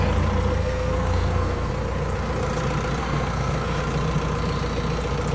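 Engine of the machine lifting the car shell, running steadily with a deep drone and a steady mid-pitched whine over it, the drone easing slightly about two seconds in.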